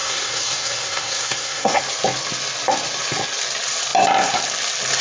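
Potatoes and spice paste sizzling in a frying pan while cauliflower florets are tipped in from a bowl, giving a handful of short knocks as they land, the loudest about three and a half seconds in.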